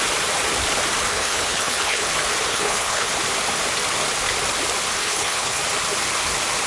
Lisbon, Portugal - Luminous Fountain (R side), Lisbon
Luminous Fountain in Alameda, Lisbon.
Zoom H6
Lisboa, Portugal, 19 July 2015, 23:33